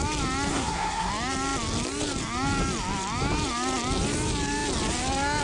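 Petrol strimmer engine running hard while cutting weeds along a hedge, its pitch rising and falling about once a second as the throttle is worked and the head meets the growth.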